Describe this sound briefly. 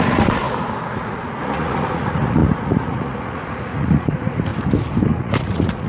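A bicycle ridden along a road, with wind on the microphone and frequent rattles and knocks from the bike over the road surface.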